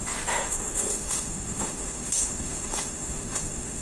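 Close-up chewing of a mouthful of laccha paratha with paneer butter masala: soft wet mouth clicks and smacks, with one sharp click a little past halfway.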